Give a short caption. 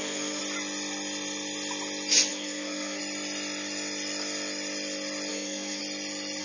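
Hot air rework station blowing steadily while a replacement VRM driver IC is soldered onto a motherboard: an even airy hiss over a low motor hum.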